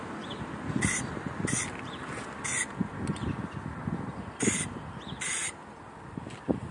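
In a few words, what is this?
spray can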